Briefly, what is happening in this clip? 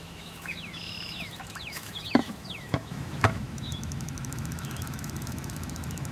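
A few sharp knocks and clunks from handling a plastic bucket and its lid.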